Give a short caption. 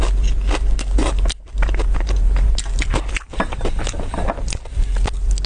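Close-miked chewing of a purple sweet potato taiyaki: the crisp waffle crust crackles in quick irregular clicks.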